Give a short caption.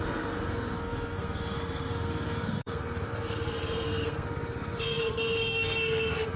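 Yezdi Scrambler's single-cylinder engine running steadily while riding through traffic, with road and wind rumble. Vehicle horns honk several times.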